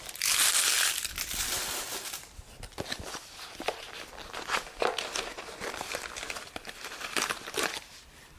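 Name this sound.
plastic bag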